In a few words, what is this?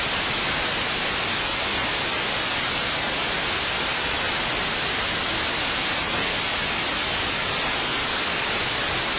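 static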